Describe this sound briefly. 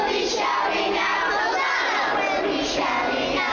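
A group of children shouting and cheering together, many voices overlapping at a steady level.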